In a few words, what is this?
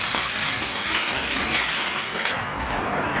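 welding arc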